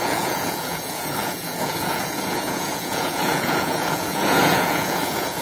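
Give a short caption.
Steady hiss of a gas-welding torch flame held on a steel heating pipe joint, with a few short crackles.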